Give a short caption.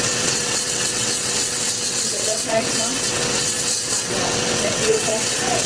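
Electric rotary nail drill grinding down a thick, lifted toenail: a steady motor whine under a constant gritty grinding. The nail is being filed back because it has become too hard to cut with nippers.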